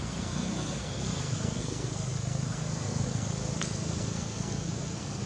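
Steady low rumble of background noise, a little stronger in the middle, with a light click about three and a half seconds in.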